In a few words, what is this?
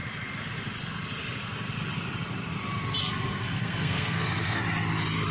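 motorcycle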